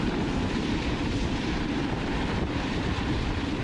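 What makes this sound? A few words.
wind noise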